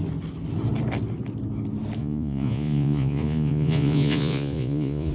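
An engine running steadily with a low hum, swelling to its loudest a little past the middle, with a few light clicks or scuffs over it.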